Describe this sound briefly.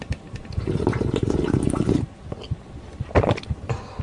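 Close-up eating sounds of ramen broth being sipped and slurped from a spoon and bowl, with sharp clicks of the spoon against the bowls.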